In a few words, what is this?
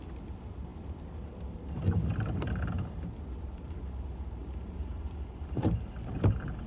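windscreen wiper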